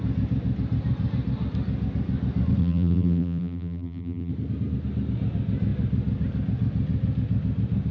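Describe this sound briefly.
Big V-twin cruiser motorcycle engine idling with a steady pulsing beat.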